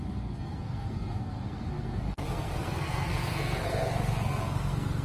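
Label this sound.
traffic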